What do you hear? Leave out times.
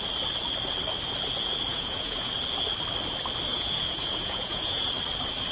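Insects calling.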